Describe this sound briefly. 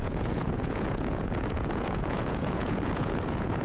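Twin outboard motors on a tow boat running up to speed to pull a water skier out of the water, with the rush of the churning wake and wind buffeting the microphone.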